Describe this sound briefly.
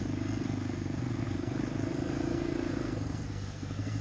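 Quad (ATV) engine idling.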